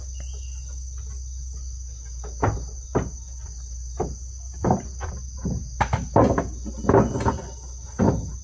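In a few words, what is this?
wooden planks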